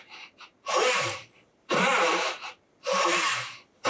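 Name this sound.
hand saw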